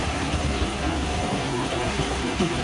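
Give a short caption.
Electric model trains running on the layout tracks: a steady hum and low rumble.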